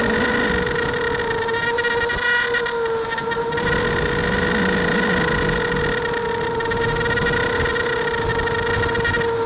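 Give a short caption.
ImmersionRC Vortex racing quadcopter's brushless motors and propellers whining steadily in flight, heard from the onboard camera.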